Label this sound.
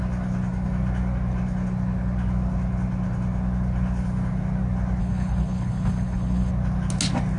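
hum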